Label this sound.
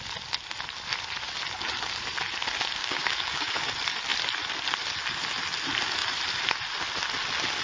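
frying food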